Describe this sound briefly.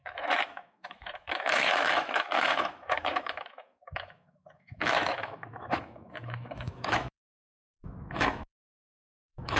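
Small plastic toy ball claw machine worked by hand.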